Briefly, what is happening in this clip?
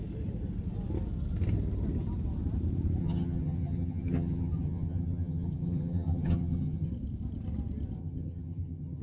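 Engines of slow-moving parade vehicles, a pickup truck and an old tractor towing a wagon, running close by with a steady low rumble, over crowd voices.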